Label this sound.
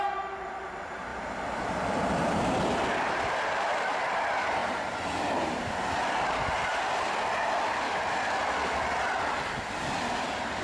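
passenger train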